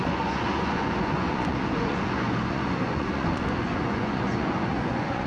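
Seoul Line 9 9000-series electric subway train running at speed: a steady, unbroken rumble and rush of wheels on rails, with a faint hum of steady tones.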